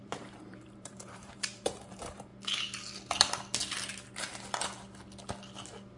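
Rustles, light knocks and scrapes of small items being handled and packed into a handbag, busiest in the middle.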